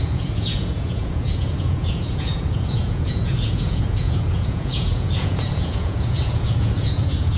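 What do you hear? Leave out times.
Small birds chirping busily throughout, over a steady low rumble.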